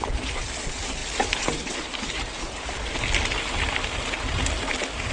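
Mountain bike rolling over a dirt singletrack: tyres on soil and gravel with many small clicks and rattles from the bike, over a steady low rumble of wind buffeting the handlebar-mounted camera's microphone.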